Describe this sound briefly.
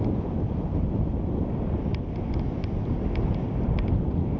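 Wind buffeting the microphone of a GoPro Hero3+ worn by a skier moving downhill at speed: a loud, steady low rumble, with frequent faint ticks throughout.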